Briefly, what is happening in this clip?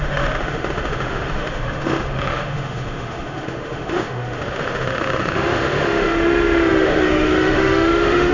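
Motorcycle engine heard from the rider's seat while riding, with wind noise on the microphone.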